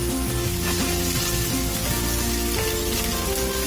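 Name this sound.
frying pan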